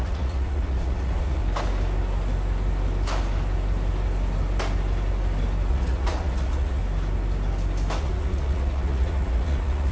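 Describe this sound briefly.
Fire engine's motor running steadily to drive its pump.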